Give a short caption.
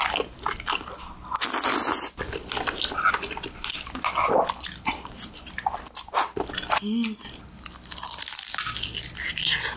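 A person eating close to the microphone: repeated crunchy bites and chewing, many sharp crunches throughout.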